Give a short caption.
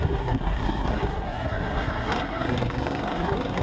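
Onboard sound of a Sodi racing kart at speed: the engine running hard under load with road rumble and wind noise on the mounted camera's microphone, steady and loud with no breaks.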